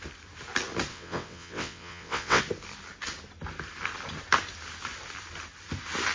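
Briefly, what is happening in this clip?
Black plastic bubble wrap being pulled and crumpled off a cardboard box by hand.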